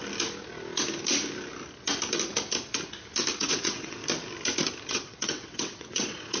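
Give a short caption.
Two Beyblade Burst spinning tops clashing inside a plastic stadium under a clear cover: irregular sharp clacks as they hit each other and the stadium wall, sometimes several in a quick run.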